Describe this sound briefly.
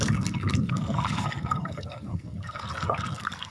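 Shallow water sloshing and swishing in irregular strokes as someone wades through it, over a steady low rumble.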